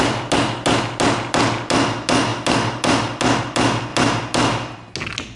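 Dead blow hammer striking a stainless steel plunger, driving it down into a radial pump piston cap set on a wood block: about fourteen steady blows, roughly three a second, then two lighter taps near the end. The plunger is being seated to the bottom of the cap, which takes extra force on the wood block.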